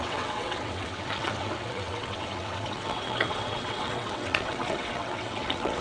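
Beef pieces simmering in their own released juices in a non-stick pan, a steady watery hiss, with a wooden spatula stirring through the meat and giving a few light taps.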